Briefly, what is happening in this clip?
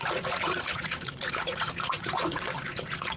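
Water splashing and dripping in a bathroom sink as a rubber dinosaur hand puppet is swished through soapy water, in bursts.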